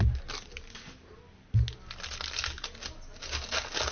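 Foil trading-card pack wrappers crinkling and tearing as they are opened and handled. A loud dull thump just after the start and another just under two seconds in.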